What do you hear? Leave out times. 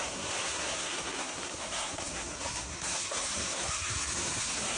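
Snowboard sliding and scraping over packed, tracked snow, mixed with wind rushing over the microphone, growing louder as the ride picks up speed.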